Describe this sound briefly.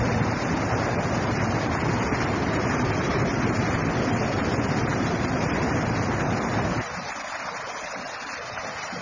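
Heavy rainwater runoff pouring and splashing in a loud, steady rush.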